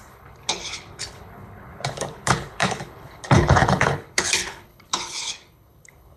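A metal spoon scraping and clinking in a Cuisinart stainless steel pot as chunks of chicken in sauce are scooped out and tipped into a canning funnel on a glass jar. Irregular clatters, loudest about three and a half seconds in.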